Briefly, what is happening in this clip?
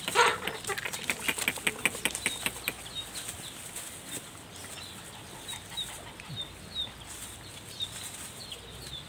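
Quick soft clicking of puppies and a hen feeding at the ground.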